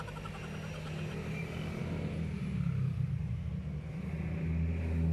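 Engine of a nearby road vehicle rumbling steadily, growing louder near the end as it revs or draws closer.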